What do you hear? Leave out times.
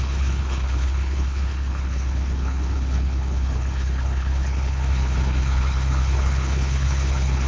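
Ferrari Mondial Quattrovalvole's 3.0-litre four-valve V8 idling steadily, still cold and warming up shortly after a cold start, heard close from the open engine bay.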